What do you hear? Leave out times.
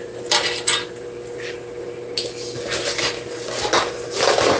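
Vinyl and fabric of a small tote bag rustling and crinkling as it is turned right side out by hand.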